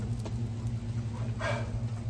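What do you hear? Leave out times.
Metal spatula scraping across a Blackstone flat-top griddle, slid under slices of French toast and flipping them: a few short scrapes over a low steady hum.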